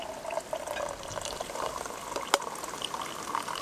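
Coffee pouring in a thin stream from a small metal coffee pot into a mug, a splashing trickle whose pitch rises as the mug fills. One sharp click about two and a half seconds in.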